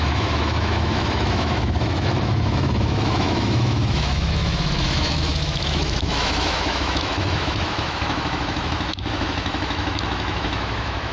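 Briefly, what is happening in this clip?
Street traffic.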